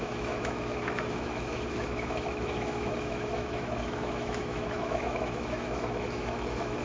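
Steady hum of aquarium equipment, with bubbling from the air stones in the tank.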